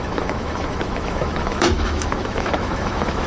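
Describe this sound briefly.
Car tyre rolling slowly over hard plastic toys on asphalt, the plastic cracking and snapping under the weight in a series of sharp cracks.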